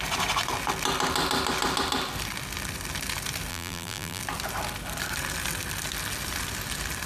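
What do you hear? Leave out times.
Chicken, sauce and melting butter sizzling steadily in a non-stick frying pan.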